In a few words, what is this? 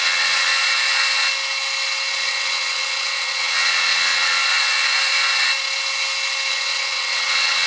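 metal lathe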